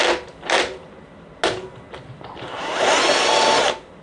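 Socket wrench undoing a small inch-size bolt on a lawnmower engine: two short rasping strokes and a sharp click, then a steady hissing whir of about a second and a half that stops abruptly.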